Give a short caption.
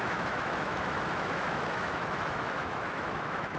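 Strong wind buffeting the microphone with a low, irregular rumble, over the steady wash of heavy surf breaking on the beach.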